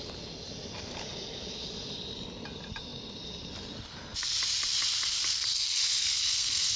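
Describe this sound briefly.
A low, steady rumble with a few light clicks.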